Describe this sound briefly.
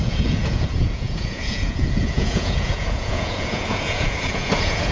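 Ffestiniog Railway narrow-gauge steam train pulling away.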